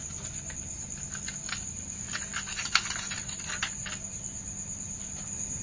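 Cutter blade scraping old, hardened gasket residue off the motorcycle engine's clutch-case mating surface in short scratchy strokes, mostly between about one and a half and four seconds in. Crickets chirp steadily behind it.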